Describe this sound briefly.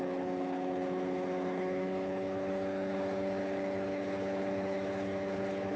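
Engine and propeller of a Rans Coyote ultralight droning steadily in flight, heard from inside the cockpit. Its pitch shifts slightly a few times.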